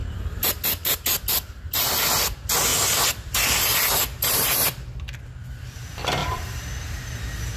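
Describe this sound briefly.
Aerosol brake cleaner spraying: about five short spurts.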